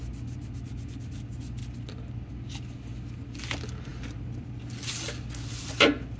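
Plastic pinball drop-target slides being handled and wiped with a microfibre cloth: light ticks and rubbing, a brief scrub about four and a half seconds in, then a sharp plastic clack about five and a half seconds in.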